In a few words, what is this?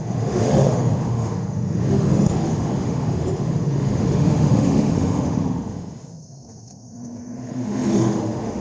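scooter engine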